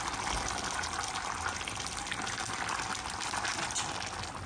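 Thick brown gravy of stewed chicken bubbling in a wide pan on the stove: a dense crackle of small pops as it simmers down. The popping drops away near the end.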